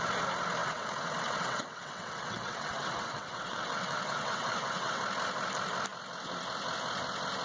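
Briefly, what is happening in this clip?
Pickup truck engine idling steadily while the truck creeps slowly with a fifth-wheel trailer hitched.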